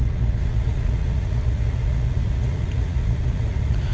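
A steady low rumble, even in level, with nothing else standing out.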